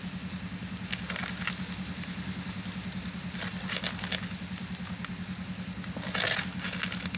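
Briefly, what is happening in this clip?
Shredded banana flower being kneaded by hand with gram flour in a steel bowl: irregular rustling, crunching and scraping of the fibres and fingers against the bowl, with a few sharper clicks. A steady low hum runs underneath.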